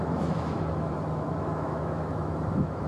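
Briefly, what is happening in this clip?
Steady low diesel engine hum from heavy vehicles over outdoor traffic noise, with a few faint ticks.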